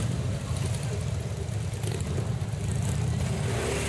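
Motorcycle engines running at low revs close by: a steady, pulsing low rumble, with crowd chatter behind it.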